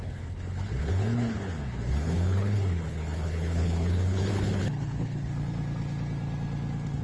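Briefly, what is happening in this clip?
Off-road 4x4 engines revving hard, the pitch swinging up and down again and again as the rigs climb a steep dirt bank.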